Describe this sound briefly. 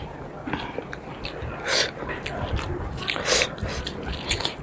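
Close-miked eating sounds: chewing and lip smacking with short, crisp bites, scattered irregularly, as two people eat rice, curry and raw salad with their hands.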